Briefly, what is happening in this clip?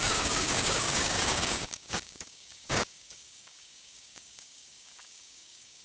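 A watercolour brush rasping on textured paper.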